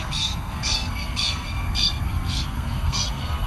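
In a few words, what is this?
birds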